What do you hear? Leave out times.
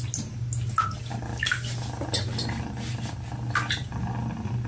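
Water splashing and sloshing in a plastic basin as a kitten is washed by hand, in bursts.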